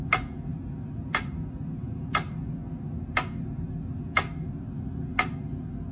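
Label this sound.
clock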